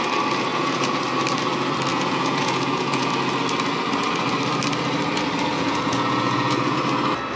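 Model Class 68 diesel locomotive's JMC sound file playing through an EM2 speaker: a steady, bass-heavy diesel engine drone with scattered sharp clicks from the train on the track. The sound drops suddenly near the end.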